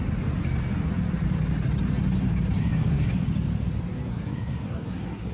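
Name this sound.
rumble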